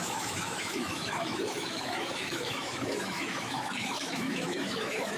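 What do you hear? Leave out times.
Steady rain falling on a street flooded with running water: an even wash of water noise.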